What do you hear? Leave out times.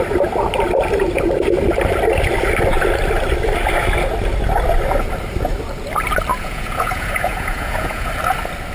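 Muffled underwater sound from a camera held below the sea surface: gurgling water and bubbles with a constant patter of small clicks and crackles.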